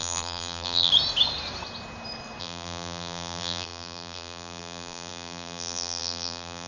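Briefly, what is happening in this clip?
Small songbirds singing: short repeated high notes.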